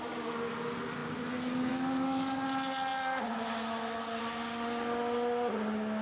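Ferrari F1-75 Formula 1 car's 1.6-litre turbocharged V6 accelerating hard, its revs climbing and dropping sharply at two upshifts, about three and a half and five and a half seconds in. It grows louder as the car comes past.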